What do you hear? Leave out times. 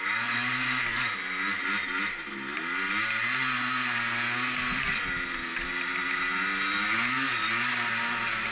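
Yamaha Blaster's two-stroke single-cylinder engine under way.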